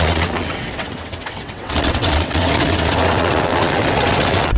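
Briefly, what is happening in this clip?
Ford 300 straight-six in a Jeep J-10 pickup revving in repeated bursts while the rear tires spin and spray gravel and dirt.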